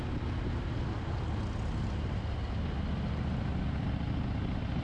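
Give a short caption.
Harley-Davidson V-twin motorcycle engine running steadily while riding, with wind noise over it; the engine note rises and falls a little as the speed changes.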